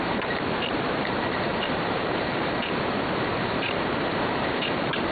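Hermle mantel clock ticking, faint and about once a second, with a few fainter clicks in between.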